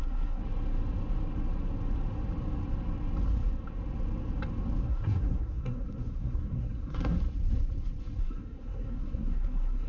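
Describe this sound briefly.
2005 Jaguar S-Type 3.0 V6 being driven: a steady low rumble of engine and road noise.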